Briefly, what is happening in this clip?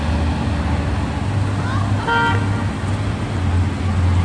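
City street traffic: a steady low engine rumble from buses and other vehicles passing close by.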